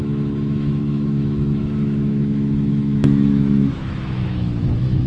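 Beta RR 125 4T single-cylinder four-stroke engine running at steady revs through an exhaust with its dB killer removed. A sharp click comes a little under three seconds in, and shortly after, the engine note drops in pitch and level and then wavers.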